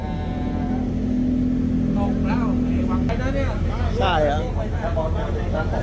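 Steady low diesel engine rumble from a train standing at the platform, with a steady held tone for a couple of seconds near the start, under short bits of talk.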